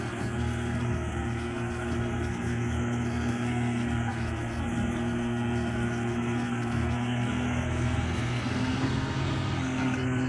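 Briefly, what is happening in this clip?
Crawler excavator's diesel engine running steadily, a continuous hum with a held tone over it, and a couple of faint knocks.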